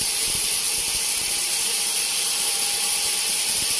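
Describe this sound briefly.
Sawmill band saw cutting lengthwise through a teak log as the carriage feeds it past the blade: a loud, steady hiss with a high whine over the motor.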